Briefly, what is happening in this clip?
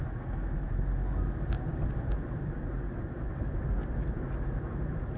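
Steady rumble of road and engine noise inside a moving car, picked up by a windshield-mounted dashcam, with a few brief clicks.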